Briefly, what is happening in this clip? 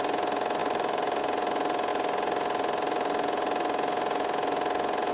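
Steady whir of a running 8mm film projector mechanism, an even mechanical hum with a strong mid-pitched tone that does not change.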